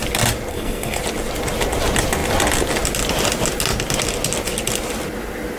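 Light clicks and taps of a screwdriver and gloved fingers on the open laptop's internals as the battery's three retaining screws are taken out, with two sharper clicks about half a second in and near four seconds.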